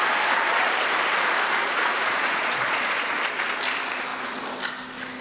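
Audience applauding, dying away over the last two seconds.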